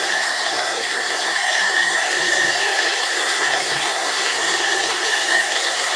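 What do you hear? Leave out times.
Electric mixer beating thick ube cake batter.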